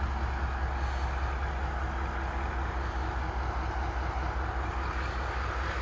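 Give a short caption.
Pakistan Railways ZCU-30 diesel-electric locomotive idling at a standstill: a steady low rumble with a fast, even pulse and a hiss above it. It grows gradually louder.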